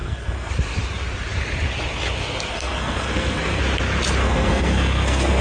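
Low rumble of a passing motor vehicle that grows louder over the last few seconds, with a few light clicks.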